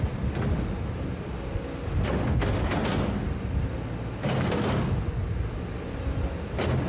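Kobelco hydraulic excavator's diesel engine running steadily under load while its bucket scrapes and digs through sand and stones, in four bursts of scraping and rattling.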